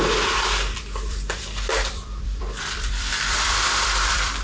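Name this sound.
pouring granules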